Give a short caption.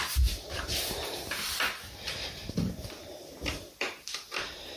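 Handling knocks and clicks from a screwdriver and the LCD TV's metal back chassis as it is worked on by hand.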